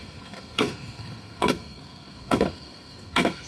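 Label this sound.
chopping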